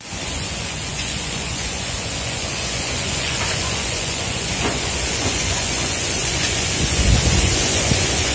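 Steady rushing wind noise on the microphone while moving along the road, with louder low buffeting of the microphone twice near the end.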